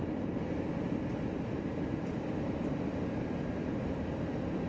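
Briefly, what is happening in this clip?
Steady cabin noise inside an airliner on final approach: an even, continuous rumble with a few faint steady tones above it.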